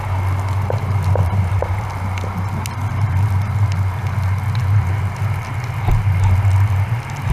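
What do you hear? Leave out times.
Underwater sound picked up through a GoPro's waterproof housing on the sea floor.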